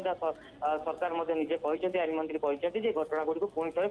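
Speech only: a correspondent talking steadily over a telephone line, with thin, telephone-quality sound.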